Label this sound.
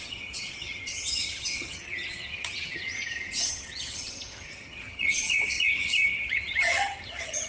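bird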